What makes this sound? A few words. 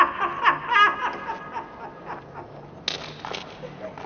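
laughter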